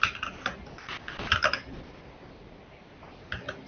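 Typing on a computer keyboard, faint through a video-call microphone: quick runs of key clicks in the first two seconds, then a few more near the end.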